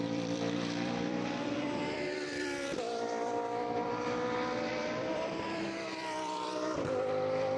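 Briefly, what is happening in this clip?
GT3 race cars at racing speed, several in succession. Their engine notes overlap and climb, each breaking off and resuming at gear changes, and the sound swells in waves as the cars come through.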